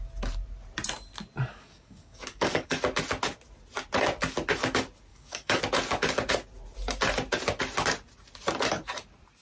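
A deck of tarot cards being shuffled and slid through the hands, with cards flicked and laid down: quick runs of light clicks and snaps, broken by short pauses.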